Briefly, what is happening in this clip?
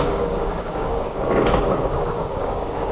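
Motorized projection screen rolling up into its housing.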